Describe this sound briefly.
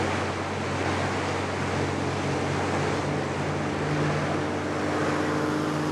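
Engines of a fishing seiner and its seine skiff running at speed, a steady low hum under a broad rush of water and spray from the bow wakes.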